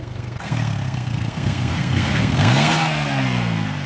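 TVS Apache motorcycle's single-cylinder engine being revved once: the pitch climbs to a peak about three seconds in and falls back toward idle.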